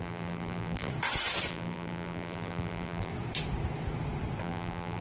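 Hands setting vegetable and cheese toppings onto a pizza base on a steel tray: a few light clicks and taps, and about a second in one loud noise lasting about half a second.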